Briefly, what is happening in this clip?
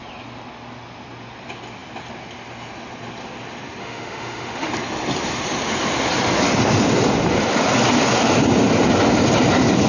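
R46 subway train pulling into the station close alongside.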